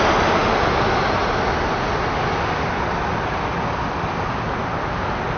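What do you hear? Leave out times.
A road vehicle passes close by.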